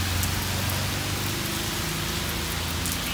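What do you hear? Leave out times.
Steady heavy rain pouring down.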